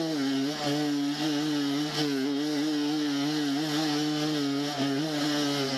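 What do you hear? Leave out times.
Enduro dirt bike engine revving in short blips.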